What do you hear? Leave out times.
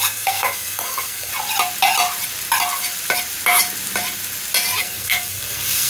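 A metal spoon scrapes and clicks against a steel bowl and a nonstick frying pan as boiled potato is scooped in and stirred into a frying vegetable mixture, with a soft sizzle underneath.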